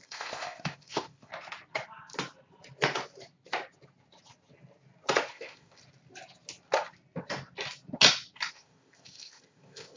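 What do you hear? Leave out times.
Hockey card packs and their cardboard box being handled: crinkling pack wrappers with sharp, uneven taps and clicks in quick bursts.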